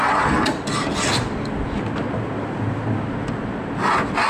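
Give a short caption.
Hand knife cutting sheet material along a paper pattern on a cutting table.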